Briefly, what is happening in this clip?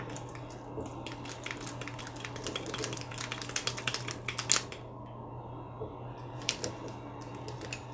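Small clicks and rattles from handling the plastic parts of an RC crawler's rear axle while a hex driver turns a small kingpin screw into the knuckle.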